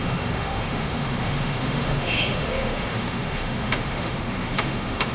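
Chapli kababs shallow-frying in a pool of hot oil on a large flat griddle: a steady sizzle, with a few sharp clicks in the second half.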